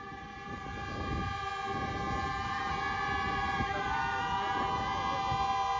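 Passenger jeep driving up a dirt track, its engine noise under loud, steady horn-like tones with a wavering pitch line above them, growing louder as it approaches.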